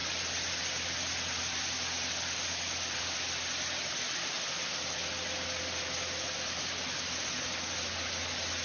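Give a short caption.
Concrete mixer truck running steadily, a low engine hum under a loud, even hiss of wet concrete sliding down the steel chute.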